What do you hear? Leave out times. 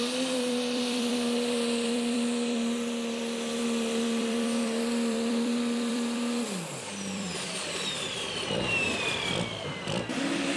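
Turbocharged Dodge Ram diesel pickup pulling a sled. The engine climbs to high revs and holds steady under load, with a rising turbo whistle.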